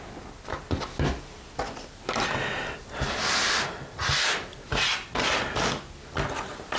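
Cardboard jigsaw puzzle pieces being slid and spread over a wooden table by hand: soft rustling with scattered light clicks and taps, the loudest a single tap about a second in, and a quick run of clicks near the end.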